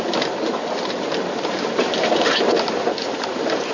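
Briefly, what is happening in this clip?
Steady noise of a car driving slowly, heard from inside the cabin. A few sharp clicks cut through it.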